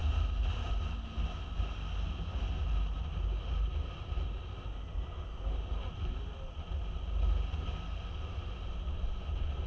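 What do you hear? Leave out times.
Motorcycle cruising on a paved road: steady engine and tyre noise under heavy wind rumble on the microphone.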